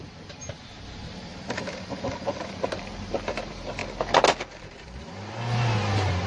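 Car engine running while the car rolls slowly on asphalt, with scattered clicks and crackles and a brief loud burst of crackling about four seconds in. Near the end the engine note swings down and back up in pitch.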